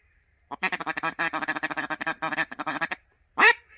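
Echo cocobolo single-reed mallard duck call being blown: a fast run of short notes, about ten a second, for a couple of seconds, then a single loud quack near the end and another just as it closes.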